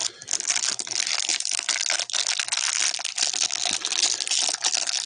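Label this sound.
plastic wrapper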